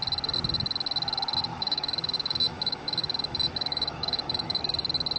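Unipar SL700 police laser speed gun sounding its high, rapidly pulsing firing tone as it is aimed at a moving car, the tone breaking off for a moment several times.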